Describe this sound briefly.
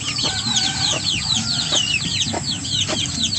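Young chicks peeping nonstop.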